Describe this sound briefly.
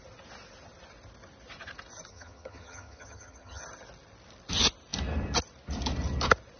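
A cardboard parcel being opened by hand: its flaps and packing tape are pulled and scraped, with irregular rustles, scrapes and clicks and some low bumps of handling.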